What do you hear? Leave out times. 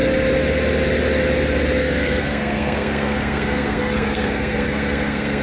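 Truck-mounted crane's engine running steadily while it lifts a load.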